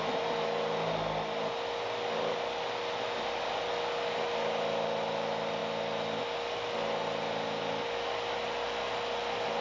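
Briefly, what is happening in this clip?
Corded Porter-Cable jigsaw running steadily as it cuts a round hole through a wooden countertop.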